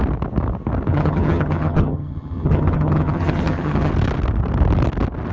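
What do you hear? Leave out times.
Wind rushing and buffeting the microphone while riding in an open vehicle along a road.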